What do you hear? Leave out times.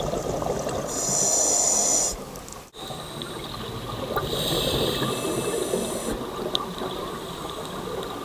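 Scuba diver breathing through a regulator, heard underwater.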